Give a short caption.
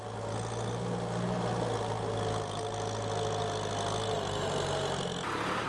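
Kubota M6040SU tractor's diesel engine running steadily under load while it pulls a disc harrow through dry soil. Its tone changes abruptly a few times.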